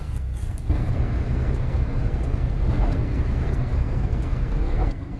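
A steady low rumble like road traffic, getting louder about a second in and dropping back shortly before the end.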